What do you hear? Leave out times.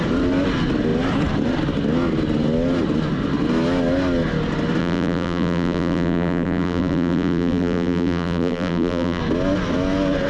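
Engine of an off-road racing machine under race load, its pitch rising and falling continually as the throttle is opened and closed through the course.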